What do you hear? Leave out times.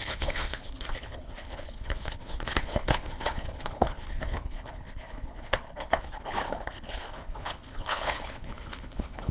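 A small cardboard blind box being opened by hand and its shiny plastic inner bag crinkled and handled, with irregular rustling, tearing and crackling throughout.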